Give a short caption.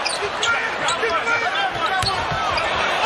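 Basketball being dribbled on a hardwood court, with scattered knocks of the ball, under the steady chatter of an arena crowd and players' voices.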